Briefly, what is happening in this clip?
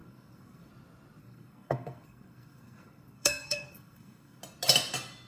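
A metal spoon knocking and clinking against a metal saucepan as a tablespoon of cooking oil goes into the pot.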